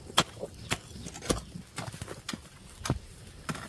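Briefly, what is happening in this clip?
Two hand hoes chopping into dry, crumbly soil around young maize plants.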